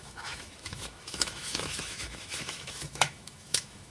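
Paper banknotes rustling and crinkling faintly as a stack of bills is handled, with a few short sharp clicks, two of them near the end.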